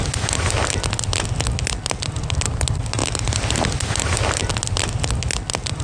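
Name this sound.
kindling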